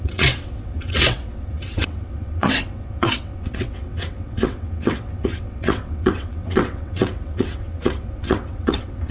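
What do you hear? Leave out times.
Kitchen knife chopping chili peppers on a wooden cutting board.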